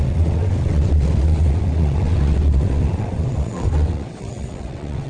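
MTR Kwun Tong Line train running along elevated track, heard from on board: a steady low rumble of wheels on rail that eases off about three and a half seconds in.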